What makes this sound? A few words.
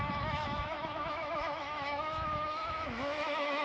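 RC boat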